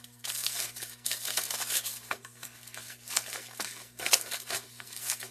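Aluminium foil crinkling and crackling in irregular rustles as gloved hands unfold it from around a hair bundle, over a faint steady low hum.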